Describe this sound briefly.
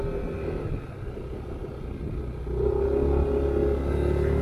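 Yamaha NMAX 155 scooter's single-cylinder engine running under way. It pulls at steady revs in three long stretches and eases off in between.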